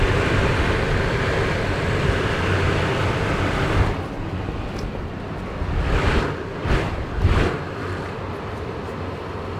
The sounds of the local bakery ventilator
Région de Bruxelles-Capitale - Brussels Hoofdstedelijk Gewest, België - Belgique - Belgien, European Union, 26 March 2013, ~15:00